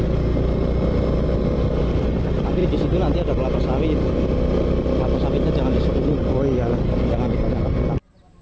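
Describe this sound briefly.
Motorcycle engine running steadily while riding along a dirt road.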